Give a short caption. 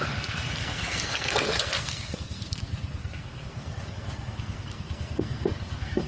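Katla fish curry simmering in a pan, a steady bubbling hiss.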